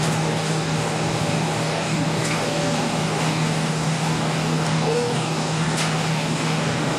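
Steady low hum over faint street background noise, with a few soft clicks.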